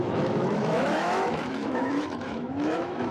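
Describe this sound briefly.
Drift car engines revving hard in repeated rising sweeps, with tyre squeal. It starts abruptly just after the opening moment and stays loud.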